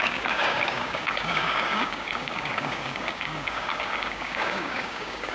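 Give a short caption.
A jogger's footsteps on asphalt, heard as faint irregular knocks, with faint distant voices of other runners.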